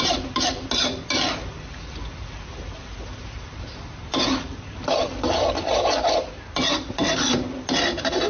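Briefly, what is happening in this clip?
Metal spatula scraping and knocking against a steel wok as sliced onions are stir-fried in a thick curry sauce with egg. It comes in runs of quick strokes with a few short pauses; the stirring is kept going so the egg does not stick to the pan.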